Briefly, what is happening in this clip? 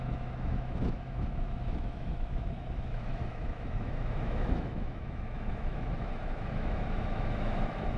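Kawasaki Versys 650 parallel-twin engine running steadily as the motorcycle climbs a winding hill road, heard from the rider's seat with wind buffeting the microphone.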